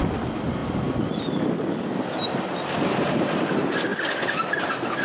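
Rumble and running noise of a Kintetsu electric commuter train moving away after clearing the level crossing. The deep rumble fades about one and a half seconds in, leaving lighter rail and street noise.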